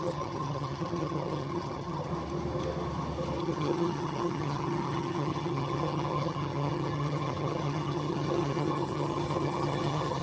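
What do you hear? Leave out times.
Single-blade high-speed paper straw making machine running steadily: a continuous mechanical hum with a fast, even clatter.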